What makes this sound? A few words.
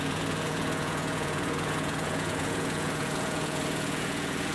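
inflator fan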